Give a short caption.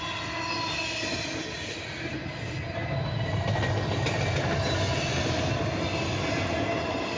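A double-stack container train's well cars rolling past: a steady rumble of steel wheels on rail, with wheels squealing in several held high tones.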